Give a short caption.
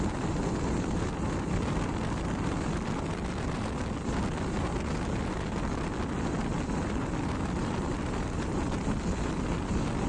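Steady wind rushing over the microphone on a moving motorcycle.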